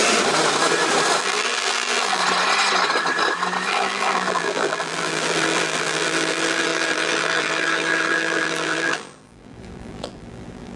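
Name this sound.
blender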